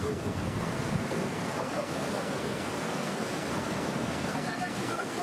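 Sea surf washing in over the shore in a loud, steady rush of water, with faint voices underneath.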